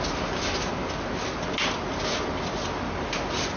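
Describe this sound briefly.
A sheet of paper being folded and creased by hand.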